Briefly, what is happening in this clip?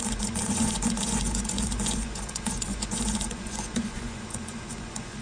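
Computer keyboard typing.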